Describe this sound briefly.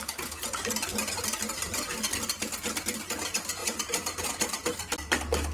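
Wire whisk beating eggs, sugar and oil by hand in a glass bowl.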